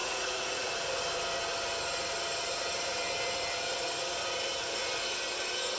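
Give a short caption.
Evolution EVOSAW380 15-inch dry-cut metal chop saw starting up with a rising whine and its steel-cutting blade sawing through a piece of Trex plastic-composite decking.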